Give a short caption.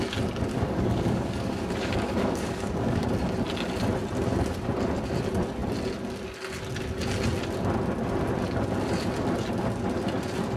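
Wind buffeting a helmet-mounted camera's microphone while riding along a paved road.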